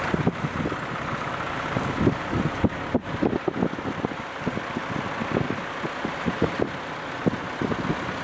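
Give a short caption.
Vintage farm tractor engines running as they pull ploughs, mixed with gusty wind buffeting the microphone.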